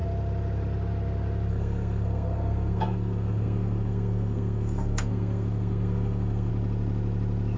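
CAT 303C CR mini excavator's diesel engine running steadily while the boom and bucket move. A faint whine stops about two and a half seconds in, and there are two sharp knocks, about two and a half and four and a half seconds in.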